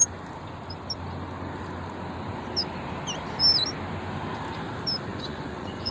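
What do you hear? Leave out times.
Small birds chirping with short, high calls scattered throughout, over a steady background hiss.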